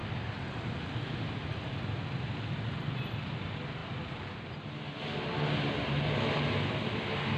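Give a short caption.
Busy city road traffic: a steady rush of car and motorcycle engines and tyres.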